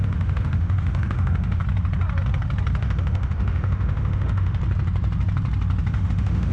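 ATV engines running steadily at low revs, an even drone with no revving.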